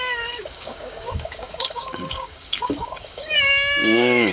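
A cat meowing several times: a short meow at the start, a few fainter ones in the middle, and a loud, longer meow near the end that falls in pitch as it ends.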